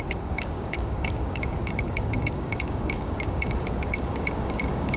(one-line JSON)
{"title": "Prague, under Most Legií - drain pipe dripping", "date": "2012-10-04 12:05:00", "description": "water drips from a drain pipe onto a pebble stone. recorded during the Sounds of Europe Radio Spaces workshop.", "latitude": "50.08", "longitude": "14.41", "altitude": "191", "timezone": "Europe/Prague"}